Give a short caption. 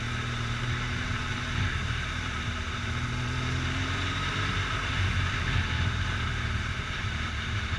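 Motorcycle engine running at low speed with wind noise on the microphone.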